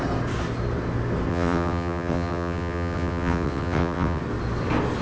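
Restaurant dish station noise: a steady low machine hum under a constant rushing hiss, with dishes clattering in several short knocks.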